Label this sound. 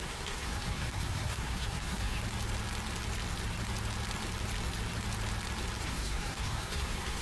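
rain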